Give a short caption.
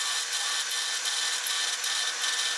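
Metal lathe turning at about 250 RPM while a 55/64-inch twist drill fed from the tailstock bores into a steel bushing blank: steady running and cutting noise from the drill.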